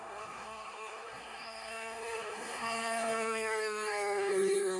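Radio-controlled model aircraft's motor and propeller flying past: a steady pitched drone that grows louder, then drops in pitch as the plane goes by about four and a half seconds in.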